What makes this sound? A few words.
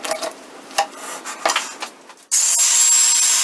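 angle grinder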